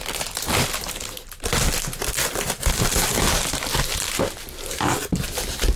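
Parcel packaging being torn open and crumpled by hand: irregular crinkling and rustling with sharp crackles and a few louder rips.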